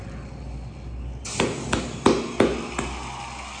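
A run of sharp percussive hits about a third of a second apart, starting about one and a half seconds in, over a low hum.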